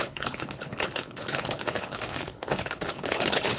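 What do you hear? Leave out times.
Crinkly plastic mystery bag being handled and squeezed in the hands: a dense, irregular crackle as the plush toy inside is felt through it.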